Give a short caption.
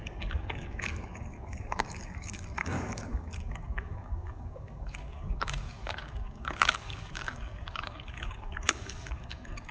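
A dog chewing dried duck bones, with irregular sharp crunches and cracks as it bites down.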